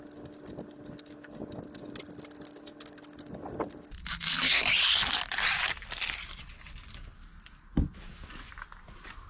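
Hands handling a newly bolted-on tractor cab lamp: small scraping and clicking noises, then a louder crinkling, rustling stretch in the middle, and one sharp knock near the end.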